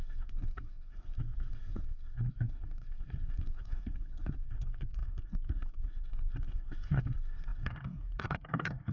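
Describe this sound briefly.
Mountain bike descending a rough woodland trail, heard from a camera on the bike: a constant low rumble of wind and tyres with dense rattling and knocking as the bike hits roots and rocks.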